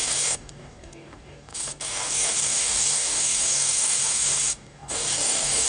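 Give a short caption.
Airbrush spraying black primer in bursts of steady hiss.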